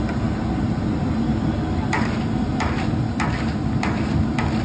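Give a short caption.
Potato slices deep-frying in a large wok of oil, a steady frying noise, while a metal perforated skimmer stirs and lifts them.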